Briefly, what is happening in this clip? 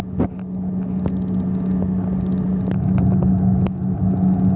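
Airliner cabin noise while taxiing on the ground: a steady jet-engine hum with a constant low drone.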